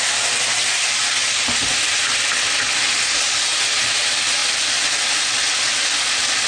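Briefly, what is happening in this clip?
Marinated chicken pieces sizzling steadily in a hot wok, with a few brief knocks as a wooden spoon stirs them.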